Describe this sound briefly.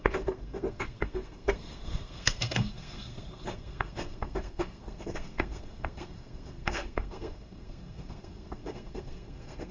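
Chalk drawing on a chalkboard: many short scraping strokes and taps, irregular, as dimension lines are ruled onto a technical drawing.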